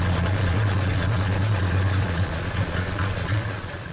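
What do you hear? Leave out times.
Briggs & Stratton 16 hp opposed-twin engine of a racing lawn mower idling steadily through a custom 2.5-inch exhaust with a chrome tip.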